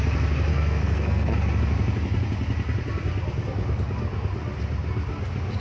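A small engine running steadily nearby, a low hum that eases off a little about one and a half seconds in.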